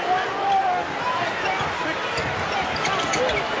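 Basketball being dribbled on a hardwood court over a steady murmur of arena crowd noise.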